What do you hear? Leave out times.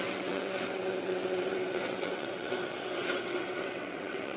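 Tractor driving a trailed forage harvester through standing corn, a steady loud mechanical drone of engine and spinning chopper as it cuts the crop for silage.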